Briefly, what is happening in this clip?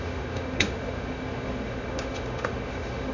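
A few scattered small clicks and taps of small parts being handled during a repair.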